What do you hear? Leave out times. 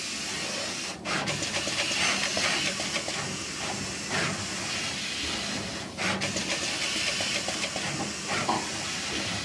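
Surface-mount pick-and-place machine running, its placement head with its row of vacuum nozzles working over circuit-board panels.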